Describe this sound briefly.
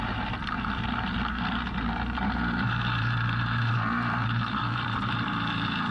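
Snowmobile engine running steadily under load as it pulls a cargo sled through snow, with the hiss of the sled and track moving over the snow.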